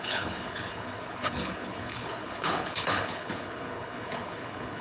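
Metal slotted spoon clinking against a stainless steel pan: two sharp clinks about half a second apart near the middle, with faint background noise around them.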